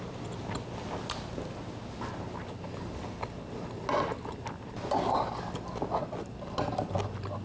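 Close-miked chewing of a mouthful of fried rice, with a few sharp clicks and smacks scattered through it.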